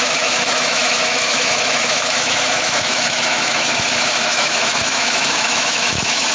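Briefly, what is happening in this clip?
Mini tractor engine running steadily, driving a sugarcane de-trashing machine whose belt-driven drums spin as it works through the cane rows, with a constant mechanical rattle over the engine drone.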